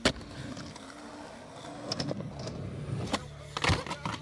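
Skateboard wheels rolling on concrete with a steady low hum, broken by several sharp clacks of the board against the ground and ramp edges. The loudest clack comes nearly four seconds in.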